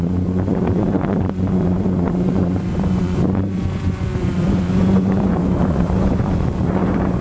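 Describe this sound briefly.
Quadcopter's four electric motors and propellers buzzing steadily in flight, heard close up from the camera mounted on the craft, with the pitch of the hum wavering slightly as the throttle shifts. Wind and propeller wash rush over the microphone.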